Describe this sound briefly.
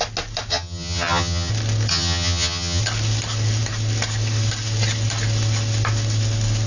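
Food sizzling in hot oil in a carbon steel wok, with a metal spatula scraping and clinking against the wok at irregular moments as it stirs.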